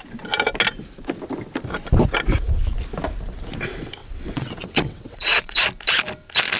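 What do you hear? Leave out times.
Tools and hose fittings clicking and scraping against metal as heater hoses and their clamps are worked off in an engine bay.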